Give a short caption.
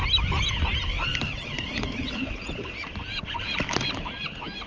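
A crowd of seabirds calling over one another: many short, arched calls repeated continuously, over a low rumble of wind and boat noise.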